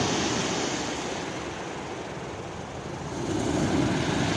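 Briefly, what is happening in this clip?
Waves breaking on a pebble beach and washing back over the stones.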